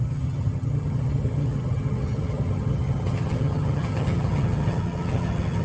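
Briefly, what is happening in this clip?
Diesel locomotive hauling a Mugunghwa-ho passenger train while working hard up a grade.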